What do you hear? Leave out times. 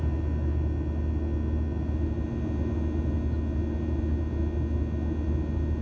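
Jet airliner heard from inside the passenger cabin in flight: a steady, loud low rumble of engines and airflow with several faint steady whining tones above it, unchanging throughout.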